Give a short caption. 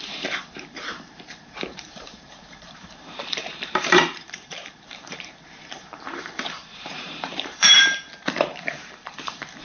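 A Doberman chewing and licking soft dog-cake treats, with scattered wet smacks and crunches. A glass dish clinks a couple of times.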